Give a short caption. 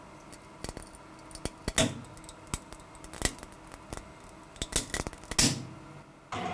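Optimised forged carbon fibre specimen cracking under a three-point bend load: a series of irregular sharp cracks and snaps as the fibres fracture and the layers split.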